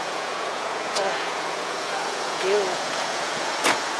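Steady outdoor street noise with a faint voice about two and a half seconds in, and a single sharp thump near the end.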